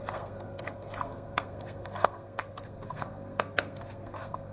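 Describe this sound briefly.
Metal spoon stirring catfish feed pellets in a plastic bowl: irregular sharp clicks and scrapes as the spoon and pellets knock against the bowl. A steady low hum runs underneath.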